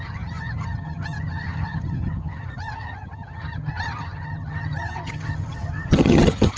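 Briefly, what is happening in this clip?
A large flock of snow geese calling overhead, a dense chorus of many overlapping honks.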